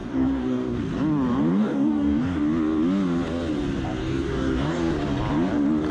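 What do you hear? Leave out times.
Husqvarna FC250's 250cc four-stroke single-cylinder engine under race throttle, its pitch rising and falling as the rider works the throttle and gears.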